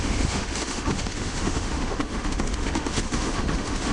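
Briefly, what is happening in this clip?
Mountain bike riding a dirt trail.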